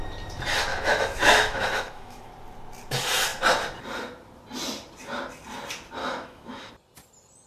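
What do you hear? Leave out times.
Heavy, ragged breathing.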